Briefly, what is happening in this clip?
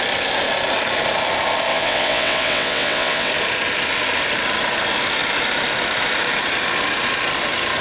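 HO-scale model diesel locomotive running along the track hauling tank wagons: a steady mechanical whir with a few faint clicks.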